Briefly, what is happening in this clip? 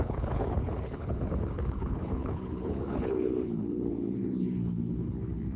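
Motorcycle riding on a road with wind rushing on the microphone.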